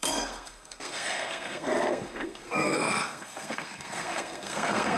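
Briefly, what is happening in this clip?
A Priority Mail shipping envelope being torn open and crumpled by hand.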